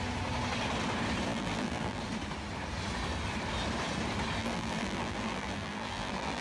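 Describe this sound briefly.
EMD diesel locomotive's horn blaring as the train passes at speed.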